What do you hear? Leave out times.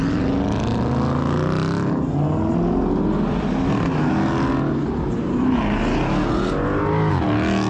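Car engines running and revving, several at once, their pitch repeatedly falling and rising.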